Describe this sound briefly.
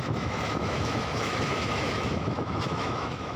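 Train running over a steel truss railway bridge, heard from aboard: a steady, loud noise of wheels on rails with a thin, steady whine above it.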